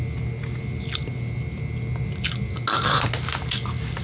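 A person chewing a mouthful of crunchy snack: a few faint crunches, then a run of louder crunches about three seconds in.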